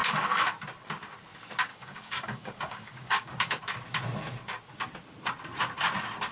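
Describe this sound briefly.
Split willow strips being woven by hand around the willow stakes of a basket: irregular rustling with many small clicks and snaps of the wood strips.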